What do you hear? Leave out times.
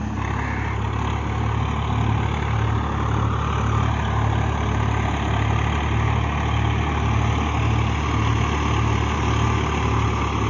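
Swaraj 744 FE tractor's three-cylinder diesel engine running steadily as it pulls a rotavator through flooded paddy mud. It grows gradually louder as the tractor approaches.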